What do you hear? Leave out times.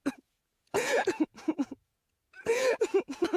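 A person sobbing in a string of short, broken bursts of crying with brief silences between them.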